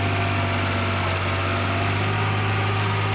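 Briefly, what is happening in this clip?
A New Holland tractor's engine running steadily while it pulls a tine cultivator through tilled soil.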